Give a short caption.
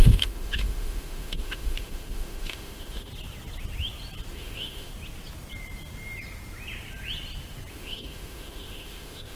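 Small birds chirping: many short rising chirps with a brief steady whistled note, over quiet outdoor background.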